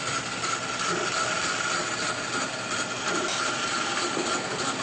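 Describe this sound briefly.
Antique English chiming clock movement running, a rapid, steady, even clicking that goes on throughout.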